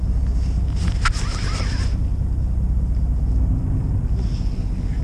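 Steady low rumble of a fishing boat's engine, with a single sharp click about a second in.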